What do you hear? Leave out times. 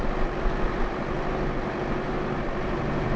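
Tractor engine running steadily under load while pulling a mouldboard plough slowly through the field, a constant drone with a steady whine over it.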